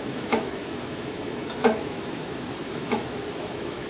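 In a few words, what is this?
tape deck roller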